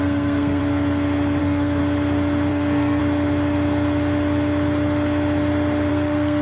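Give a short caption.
Steady electrical hum with a constant mid-pitched tone and a fainter overtone, unchanging throughout, over faint hiss.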